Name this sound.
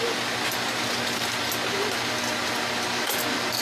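box handling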